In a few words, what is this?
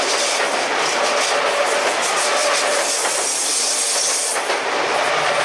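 electric train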